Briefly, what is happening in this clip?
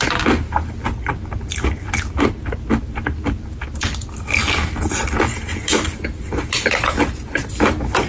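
Close-miked eating sounds: chewing and crunching food, a sauce packet being torn open, and a foam takeout box and food wrapping being handled.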